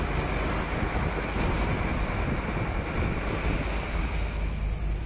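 Scania P310 flatbed tow truck on the move: steady, loud wind and road noise with the diesel engine rumbling underneath, the wind buffeting the microphone held by the open cab window.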